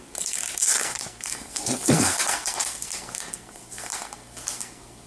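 Crinkling of a baseball card pack's foil wrapper as it is torn open and handled, in several short bursts. A brief low sound, falling in pitch, comes a little after one and a half seconds in.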